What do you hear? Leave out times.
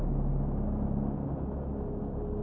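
Saturn V rocket's five F-1 first-stage engines at liftoff: a loud, steady, deep rumble of rocket exhaust that holds at the same level throughout.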